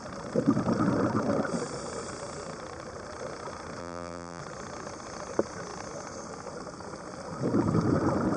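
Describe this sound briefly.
Scuba diver breathing through a regulator underwater.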